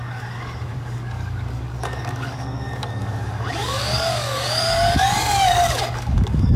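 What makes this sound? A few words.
RC car motor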